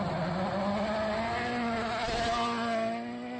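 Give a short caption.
Toyota GR Yaris Rally1 rally car's 1.6-litre turbocharged four-cylinder engine revving hard at full attack on a gravel stage. The engine note climbs and falls again and again through gear changes and lifts.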